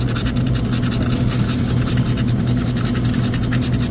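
Scraping the latex coating off a scratch-off lottery ticket with a scratcher: many quick back-and-forth strokes in a rapid, even rhythm. A steady low hum runs underneath.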